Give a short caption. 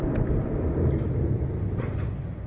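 Low, steady rumble of road traffic crossing the bridge deck overhead.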